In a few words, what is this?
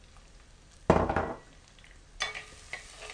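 frying onions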